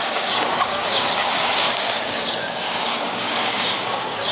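Birds chirping outdoors: short high calls repeated about twice a second over a steady hiss.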